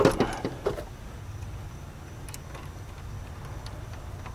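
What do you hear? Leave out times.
Metal clicking and clinking of an A/C hose fitting being handled and threaded onto the compressor by hand.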